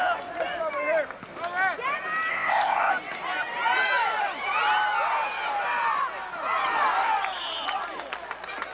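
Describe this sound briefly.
Indistinct voices of spectators talking and calling out, several at once, with no clear words.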